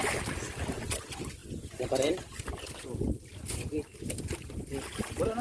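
Wind buffeting the microphone and water slapping against a small bamboo outrigger boat, with scattered knocks. A voice is heard briefly a little over one and a half seconds in.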